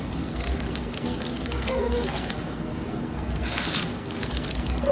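Foil NBA Hoops trading card packs crinkling as they are handled and shuffled by hand, in irregular soft rustles that are loudest about four seconds in.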